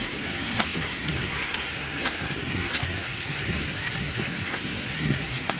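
Drizzling rain with wind rumbling on the phone's microphone, and scattered sharp taps throughout.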